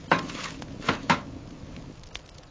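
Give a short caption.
Wood knocking against a furnace firebox as sticks are shoved into the fire: three sharp knocks.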